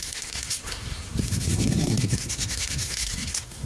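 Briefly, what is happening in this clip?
Hand-drill friction fire.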